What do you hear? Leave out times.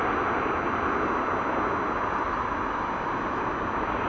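Jet airliner on approach passing by.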